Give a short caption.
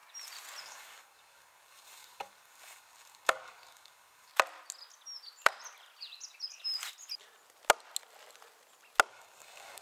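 Hand-forged T-shaped axe, with a wrought iron body and steel bit, chopping along a cleaved ash log to hew it into a plank.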